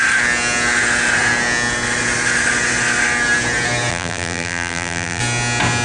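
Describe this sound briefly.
Corded electric hair clippers buzzing steadily as they shave hair from a head, the buzz growing louder and softer in stretches as they work through the hair. A few brief knocks come through.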